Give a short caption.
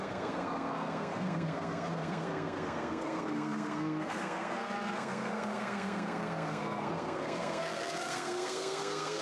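Aston Martin DBR9 GT1 race cars' 6.0-litre naturally aspirated V12 engines running at racing speed. The engine note climbs and drops again and again through gear changes and braking into corners.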